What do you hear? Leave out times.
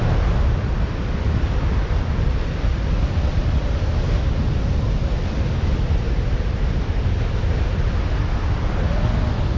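Airflow of a paraglider in flight rushing over the camera's microphone as steady, low wind noise.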